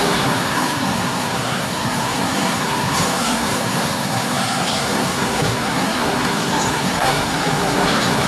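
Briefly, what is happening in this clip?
Steady machinery noise runs throughout, with a handful of sharp knocks and taps from wooden tools and a wooden mold frame handled on a steel table.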